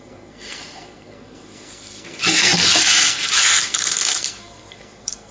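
A wooden wardrobe door being pulled open, rattling and scraping on its hinges and handle for about two seconds, starting about halfway through.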